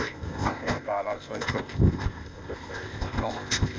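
Wind buffeting the microphone on a small open boat at sea, with a steady low rumble, faint voices in the background and two sharp knocks, one under two seconds in and one near the end.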